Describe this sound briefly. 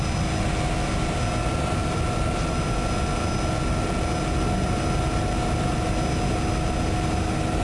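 De Havilland Canada DHC-2 Turbo Beaver's turboprop engine and propeller running steadily: an even drone with several constant high whining tones.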